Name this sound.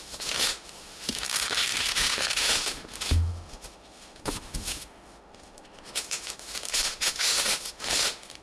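paper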